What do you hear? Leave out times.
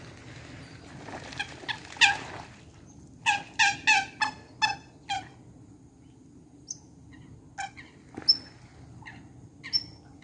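Eurasian coots calling on the water: short, sharp, repeated calls in clustered bursts, some loud and close.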